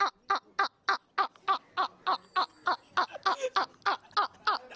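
A man laughing hard: an even, unbroken run of short 'ha' bursts, about three to four a second, each dropping in pitch.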